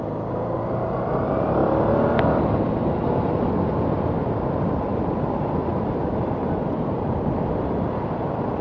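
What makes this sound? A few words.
motorcycle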